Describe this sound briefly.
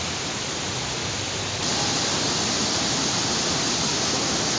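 Fast mountain river rushing over rocks.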